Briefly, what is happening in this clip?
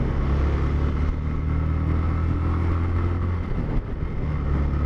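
Motorcycle engine running under way, its pitch climbing and dropping in steps several times as the bike speeds up and slows, over steady road and wind noise.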